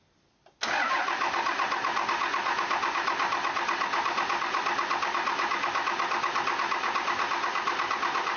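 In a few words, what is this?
diesel engine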